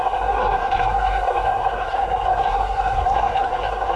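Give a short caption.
Electric motor of an electric-powered Allis-Chalmers Model G tractor running with a steady whine while it pulls a basket weeder through the rows. Underneath is a low rumble, with occasional knocks and clatter.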